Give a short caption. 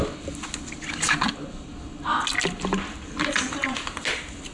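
Wooden spoon mashing and stirring boiled potatoes with cream in a stainless steel bowl: wet squishing with scattered knocks of the spoon against the bowl.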